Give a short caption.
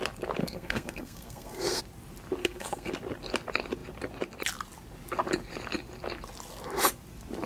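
Close-miked eating sounds of a person biting and chewing cakes and macarons: continuous wet smacking and chewing.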